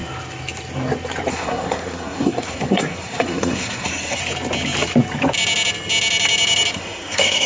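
Scattered soft knocks and water sloshing from a fishing pole and small boat, then an electrofishing rig's electric buzz coming on in two bursts in the last few seconds.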